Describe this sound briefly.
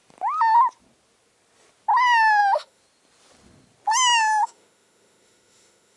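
A cat meowing repeatedly.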